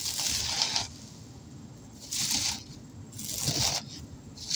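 Brittle carbonized eggshell flakes crunching and crackling as fingers press them down in a plastic tub. The sound comes in four bursts; the first is longest at about a second, and the last is the shortest, near the end.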